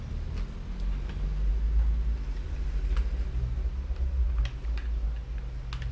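A steady low rumble with a few sharp, small clicks scattered through it, the clicks from small plastic parts being handled at a workbench.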